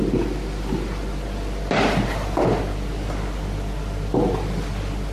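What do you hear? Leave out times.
Plastic flour scoop knocking against a plastic flour tub and the steel bowl of a spiral dough mixer while flour is scooped and tipped in: a series of short knocks at uneven intervals.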